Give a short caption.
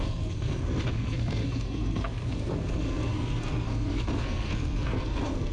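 Quad bike engine running steadily while riding a rutted dirt track, with wind buffeting the microphone and scattered short knocks from the bumps.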